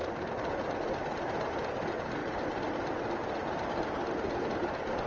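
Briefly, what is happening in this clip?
A 1-inch-scale live-steam Pacific locomotive and train running steadily along miniature track: a loud, even rush of running noise with the wheels clattering on the rails.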